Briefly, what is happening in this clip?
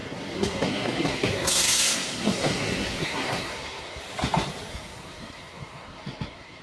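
JR Hokkaido 785 series AC electric multiple unit departing.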